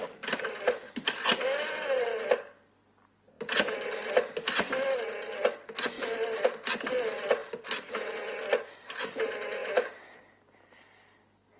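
Rotary telephone dial being turned and let go digit after digit, each return a quick run of clicks with a whir. There is a break of about a second after the first few digits, and the dialling stops about nine and a half seconds in.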